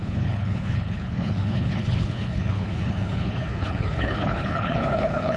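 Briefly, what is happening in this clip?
Long freight trains of loaded grain hoppers and empty potash hoppers rolling past close by: a steady, loud low rumble of wheels on rail.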